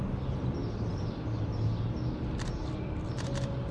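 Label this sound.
camera shutter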